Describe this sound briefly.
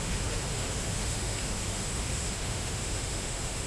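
Steady high-pitched insect drone with a low rumble underneath and a few faint short chirps.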